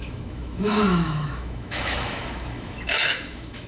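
Table sounds of a meal: cutlery clinking and scraping on plates, with a short bursty scrape about three seconds in. About a second in, a brief hummed voice sound falls in pitch.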